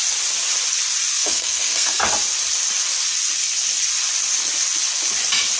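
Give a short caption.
Filet mignon steaks searing in butter with garlic in a cast iron skillet: a steady high sizzle.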